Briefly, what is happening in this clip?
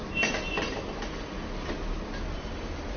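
Metal spatula clinking against the perforated stainless steel plate of a steamer as steamed kanole are lifted off.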